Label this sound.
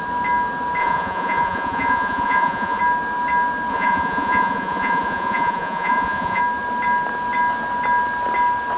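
crossing bell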